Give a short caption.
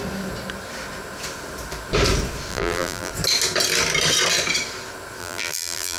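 A ceramic plate and metal cutlery clinking and knocking on a wooden countertop as the dishes are cleared away.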